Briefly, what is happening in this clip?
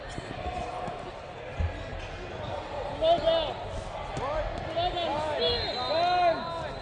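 Busy wrestling hall: many voices of coaches and spectators echo together, with repeated short squeaks of wrestling shoes on the mat.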